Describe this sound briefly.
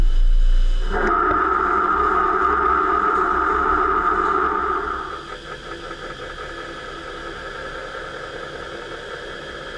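Starrag STC 800 machining centre turning a spinning aluminium impeller blank.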